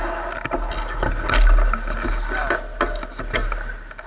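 Rattling and irregular sharp knocks from a mounted action camera jolting over a rough dirt trail, over a steady rumble of wind on the microphone.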